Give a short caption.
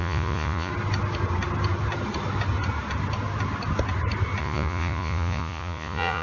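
Antique French Japy Frères mantel clock movement ticking steadily and evenly as its pendulum swings, with a low rumble in the background.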